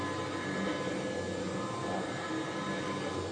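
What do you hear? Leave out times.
Kirby Classic III upright vacuum cleaner running steadily while being pushed across the floor, its motor and fan giving a constant hum with a few fixed whining tones.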